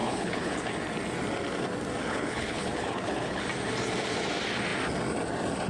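Kitchen blowtorch flame hissing steadily as it toasts melted cheese sauce, the hiss strongest for a moment partway through. A deep low thump comes in near the end.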